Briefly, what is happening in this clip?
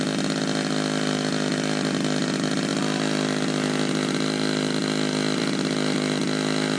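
Engine of a large-scale RC model biplane running steadily on the ground with its propeller turning.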